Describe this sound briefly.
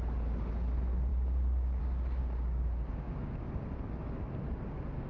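Busy city street: steady traffic noise from a multi-lane road, with wind buffeting the microphone.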